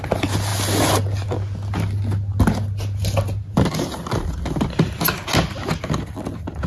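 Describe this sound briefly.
Cardboard packaging being handled: a cardboard shipping carton's flaps pulled open and a printed cardboard product box drawn out and slid open, with irregular rustling, scraping and a few sharp taps.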